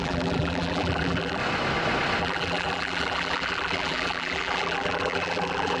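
Engine of a safari canter (an open-top minibus) running steadily, with a few low knocks early on and its engine note growing slightly louder toward the end.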